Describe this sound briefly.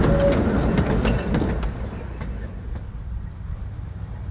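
Two narrow-gauge freight wagons rolling past close by, their wheels clicking over the rail joints.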